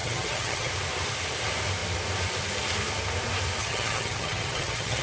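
Crepe frying in butter in a non-stick pan: a steady, faint sizzle, with a short scrape of a spatula against the pan about five seconds in.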